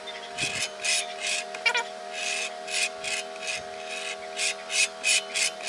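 Rhythmic hand rasping or rubbing strokes, like filing or sanding. They come irregularly at first and settle to about two a second, over a steady faint hum.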